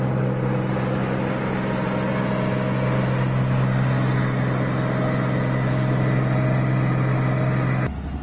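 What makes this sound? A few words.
combine harvester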